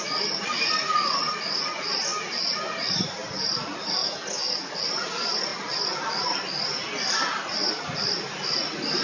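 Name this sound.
insect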